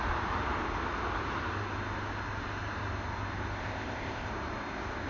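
Steady outdoor background noise: an even hiss with a low rumble underneath, no distinct events.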